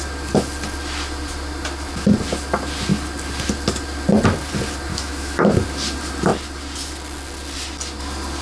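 Hands pressing and patting a top sheet down over sugar paste on a silicone baking mat, giving irregular soft thumps and rustles as the sheet is smoothed and then peeled back, the loudest about five seconds in. A steady low hum runs underneath.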